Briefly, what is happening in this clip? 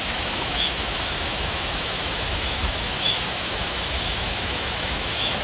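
A steady, high-pitched chorus of insects chirring outdoors, under a low rumble of wind on the microphone.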